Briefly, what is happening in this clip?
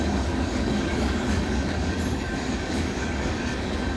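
A freight train of covered hopper cars and tank cars rolling past, its wheels running on the rails in a steady heavy rumble.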